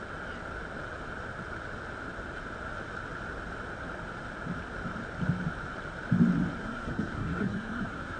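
Shallow river running steadily over stones, an even hiss with no change. A few short, faint low sounds come in over the last few seconds.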